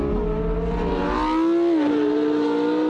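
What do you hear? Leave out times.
2023 Chevrolet Corvette Z06's flat-plane-crank V8, heard inside the cabin, accelerating flat out through the gears. The pitch climbs and drops at each of seven or eight quick upshifts.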